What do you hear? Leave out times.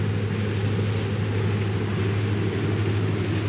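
Steady machinery noise: a constant low hum under an even wash of mechanical noise, holding level without change.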